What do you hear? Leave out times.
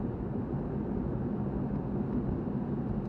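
Steady road noise of a car being driven at an even pace, a low rumble of engine and tyres with no change in speed.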